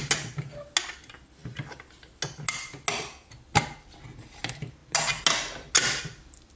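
Prestige stainless-steel pressure cooker being closed: a run of sharp metal clinks and knocks as the lid goes on and is locked, and the whistle weight is fitted onto the vent near the end.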